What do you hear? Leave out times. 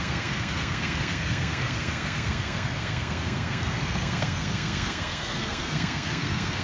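Outdoor city ambience: a steady low rumble of distant road traffic mixed with wind buffeting the phone's microphone.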